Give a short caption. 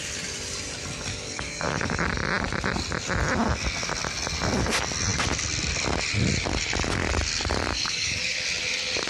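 N-gauge model trains running on the layout's track, a B Train Shorty HSOR-100 railcar and a freight train: the steady whine of small electric motors and wheels on rails, with many irregular clicks.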